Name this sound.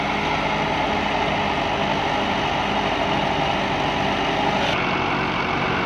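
tractor engine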